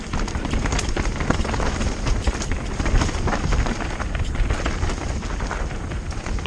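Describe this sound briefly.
Mountain bike riding fast down a rocky dirt singletrack: tyres crunching over stones and roots, with a constant clatter of knocks and rattles from the bike over the bumps and wind rumbling on the microphone.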